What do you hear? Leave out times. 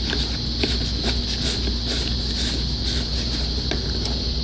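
Small irregular clicks and rubbing from fingers working the knob of an MFJ-259B SWR analyzer, over a steady low hum and a faint high whine.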